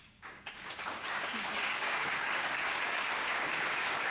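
Audience applauding, beginning just under a second in and swelling quickly to steady clapping.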